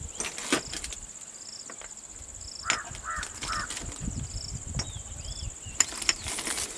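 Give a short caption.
Insects droning steadily at a high pitch.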